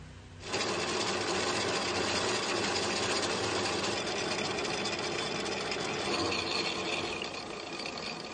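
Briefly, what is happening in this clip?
Milling machine face-milling a 25 mm steel plate.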